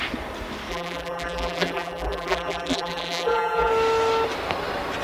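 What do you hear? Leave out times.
Ringback tone from a mobile phone on speaker.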